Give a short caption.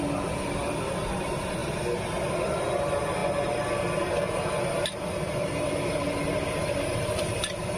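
Steady roar and sizzle of noodles frying in oil in a large wok over a gas burner.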